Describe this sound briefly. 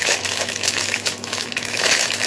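Plastic fruit snack pouches crinkling as they are handled and sorted.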